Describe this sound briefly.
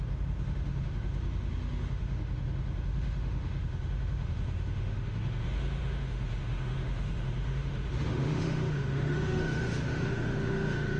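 Off-road side-by-side engine running while driven on a trail.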